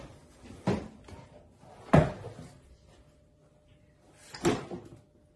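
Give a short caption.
Small cardboard box knocked and scraped across a wooden floor by a playing cat: a series of separate knocks and scuffs.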